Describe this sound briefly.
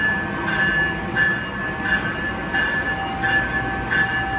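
Amtrak Siemens ACS-64 electric locomotive pulling its train out of the station.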